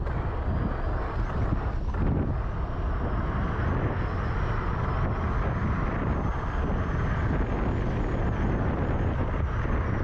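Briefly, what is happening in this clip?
Wind buffeting the microphone and ride noise from an electric scooter under way.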